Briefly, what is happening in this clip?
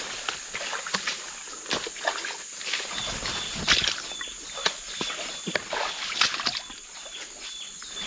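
Footsteps wading through a muddy swamp, water sloshing and splashing at irregular intervals. A faint high chirp repeats in the background.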